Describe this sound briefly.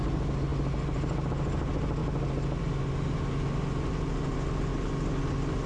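Helicopter in flight: the steady drone of its rotor and turbine engine, a loud, unchanging low hum.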